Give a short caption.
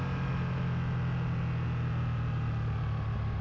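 Ducati Streetfighter V2's L-twin engine running under way, its pitch slowly rising and falling with the throttle.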